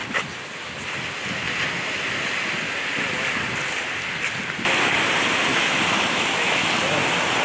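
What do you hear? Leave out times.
Sea waves washing onto a beach with wind, as a steady hiss of surf that jumps in level at a few points.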